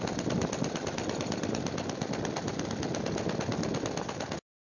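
YS 110 FZ supercharged four-stroke model-aircraft glow engine idling steadily with rapid, even firing, on an idle test after a tune-up and resealing. The sound cuts off suddenly near the end.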